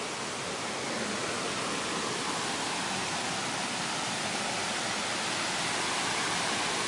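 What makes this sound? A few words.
waterfall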